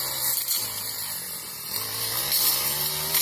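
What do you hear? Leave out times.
Backpack brush cutter with a Honda GX four-stroke engine running at high throttle, its engine note wavering up and down as the metal blade bites into dense brush and woody stems.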